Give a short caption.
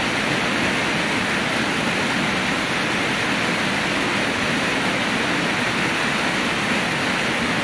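Rushing alpine mountain torrent: fast water tumbling over a rocky bed in a steady, even rush.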